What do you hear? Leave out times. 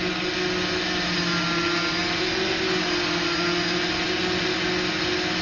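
Brushless motors and propellers of a Q450 quadcopter in flight, heard from its onboard camera as a loud, steady, pitched drone.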